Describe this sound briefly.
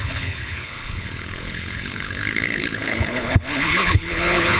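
2012 KTM 150 SX single-cylinder two-stroke motocross engine under hard riding.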